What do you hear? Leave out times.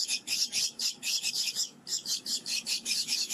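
Javan myna nestling's begging calls.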